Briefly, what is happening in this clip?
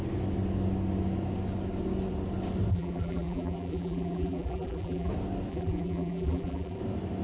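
1979 US Elevator hydraulic service elevator car travelling up, its pump unit giving a steady low hum with a rumble from the moving car.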